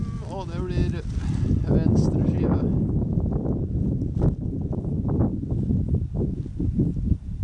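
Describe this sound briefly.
Wind on the microphone, a steady low rumble.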